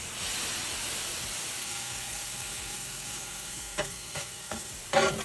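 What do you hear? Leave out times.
Sliced bell peppers sizzling on a hot flat-top griddle just deglazed with a splash of water.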